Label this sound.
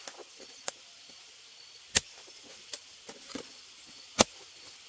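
hoe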